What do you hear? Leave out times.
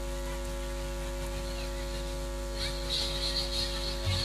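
Steady electrical mains hum with several steady overtones, unchanging throughout.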